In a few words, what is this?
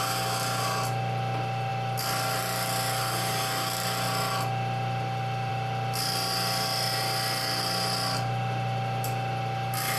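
bench grinder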